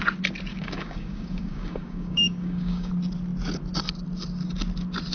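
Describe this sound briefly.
Handheld metal-detecting pinpointer beeping in a dug hole.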